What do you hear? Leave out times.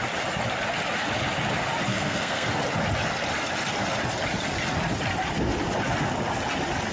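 Continuous loud rumbling and clatter of a strong earthquake, as the mud-plaster walls and roof tiles of old wooden buildings break away and crash into the street, with a few heavier thumps of falling debris.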